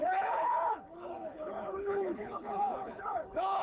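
Several men shouting over one another at once. They are recruits and drill instructors yelling during pull-ups, and no single voice stands out.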